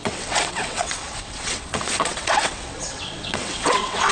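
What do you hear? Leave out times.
A blade chopping into the fibrous trunk of a young palm.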